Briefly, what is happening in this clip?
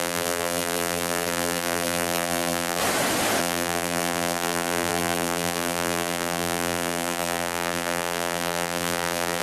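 Atlantic Ocean surf.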